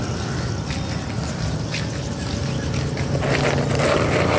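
Outdoor street ambience: a steady low traffic hum, louder and rougher over the last second or so.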